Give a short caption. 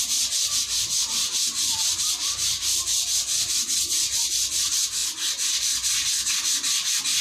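Hand sanding.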